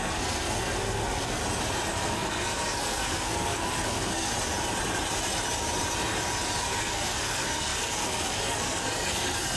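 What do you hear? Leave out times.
Norfolk Southern manifest freight train braking to a stop: the brakes squeal with a high steady tone over the rumble of the rolling freight cars.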